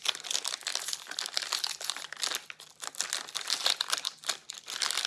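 Plastic pouch of a Cirkul flavor cartridge crinkling and crackling as hands twist and pull at it, struggling to tear it open, with a brief lull about two and a half seconds in.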